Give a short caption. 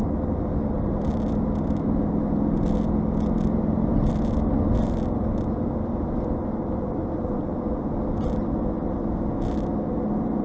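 Steady engine and tyre drone of a car at cruising speed, heard from inside the cabin, with a constant low hum and short rattling clicks now and then.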